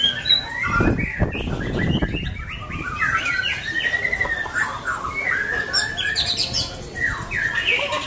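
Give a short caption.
White-rumped shama singing a long, unbroken run of varied warbling phrases, with fast trills now and then.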